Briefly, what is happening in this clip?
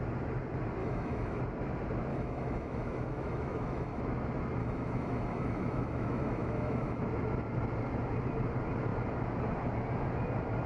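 Diesel locomotive engine running with a steady low drone, slowly growing louder as the locomotive pulling a cement freight train draws near.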